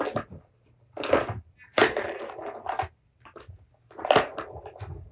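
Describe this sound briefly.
Kittens batting the balls in a Tower of Tracks, a plastic ball-track cat toy: irregular sharp clacks and knocks of plastic, with short rattling stretches between them.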